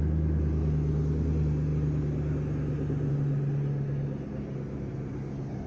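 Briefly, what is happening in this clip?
Koenigsegg Agera's twin-turbo V8 running at low revs as the car creeps forward.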